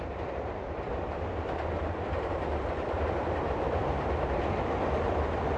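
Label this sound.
electric train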